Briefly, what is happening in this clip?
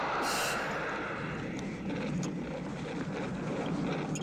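Film soundtrack of a spaceship exploding: a dense, sustained blast noise with no single sharp crack.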